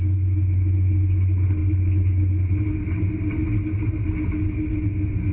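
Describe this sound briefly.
Off-road vehicle driving slowly along a rough dirt track.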